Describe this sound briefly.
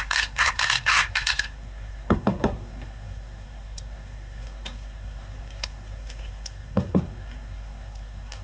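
Cut end of a copper pipe being deburred with a handheld inner-outer deburring tool: bursts of rapid rasping scrapes as the tool is twisted back and forth, cleaning the burr off the cut before fitting.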